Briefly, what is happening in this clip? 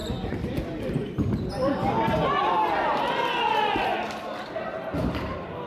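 Several players calling and shouting over one another during a dodgeball game in a large hall, with dodgeballs hitting the wooden floor or players in a handful of sharp thuds.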